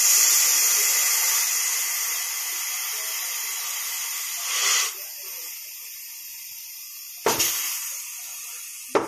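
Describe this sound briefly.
Compressed air hissing at a scooter tyre's valve.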